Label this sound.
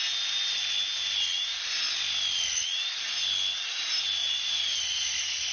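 angle grinder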